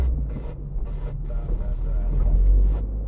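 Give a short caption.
Car engine and road rumble heard from inside the cabin while driving at low speed, the low drone rising and falling as the car speeds up and slows.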